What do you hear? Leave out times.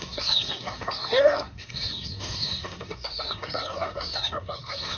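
Mini Thai bantam chickens clucking in their pen, with many short high chirps throughout.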